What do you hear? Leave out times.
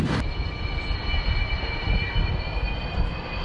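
Jet aircraft noise on an airfield.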